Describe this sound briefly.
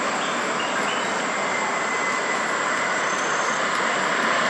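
Steady outdoor background noise, an even hiss without a clear pitch.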